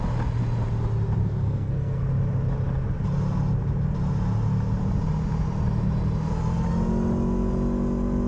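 Aprilia Tuono V4 Factory's V4 engine running under way at a steady note, then rising in pitch as it accelerates over the last couple of seconds.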